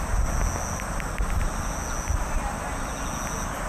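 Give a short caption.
Insects trilling steadily in long, evenly spaced phrases.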